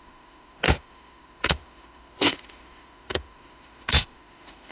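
Football trading cards handled one at a time as a pack is gone through: six sharp clicks of card stock, a little under a second apart, then a few faint ticks near the end.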